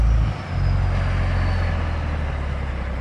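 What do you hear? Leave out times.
Motor grader's big turbo diesel engine running as the grader drives and turns.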